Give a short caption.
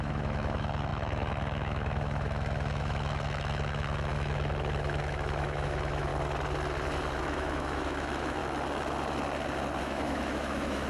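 Airbus H125 helicopter hovering low and moving past, its single turboshaft engine whining steadily high over the beat of the main rotor.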